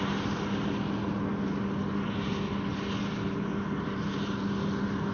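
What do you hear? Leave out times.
Claas Lexion 770 TT combine harvester running at work cutting wheat.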